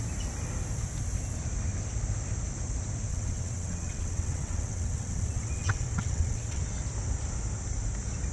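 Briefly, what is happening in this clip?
Steady high-pitched drone of insects in the surrounding trees, over a low background rumble, with a few faint short chirps and ticks.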